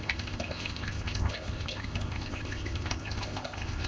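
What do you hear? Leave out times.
Water steadily trickling and dripping into a garden koi pond, a continuous patter of many small drops and splashes.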